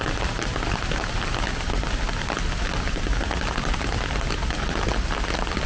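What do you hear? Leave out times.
Heavy rain falling on an umbrella overhead: a dense, irregular patter of sharp drop hits over a steady hiss of rain on the forest and the wet boardwalk.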